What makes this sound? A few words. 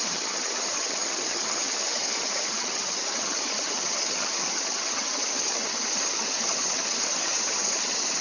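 stream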